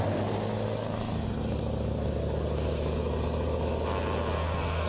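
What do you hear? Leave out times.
Steady low drone of a moving vehicle's engine and road noise, its pitch shifting up and down a few times.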